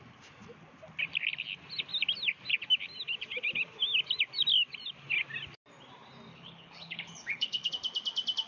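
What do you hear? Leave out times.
Songbird singing in separate phrases: quick high whistled notes and fast trills of evenly repeated notes.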